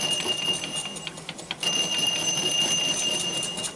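Power hammer beating the steel head of an oil drum being sunk into a steel pan: fast, even blows with a steady high ringing tone over them. It runs for about a second, pauses briefly, then runs again until just before the end.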